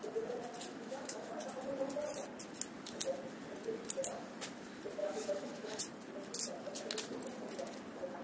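Irregular small clicks and taps from wooden craft sticks and paper pieces being handled on a hard tabletop, with a faint murmur underneath.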